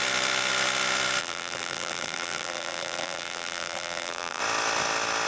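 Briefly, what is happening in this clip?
Hart 20-volt cordless electric tire inflator running steadily as it pumps air into a car tire that was near empty, the pressure climbing toward 35 psi.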